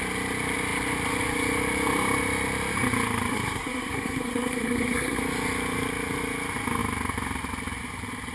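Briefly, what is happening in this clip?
ATV engine running as the quad rides a rutted dirt trail, its pitch rising and falling with the throttle.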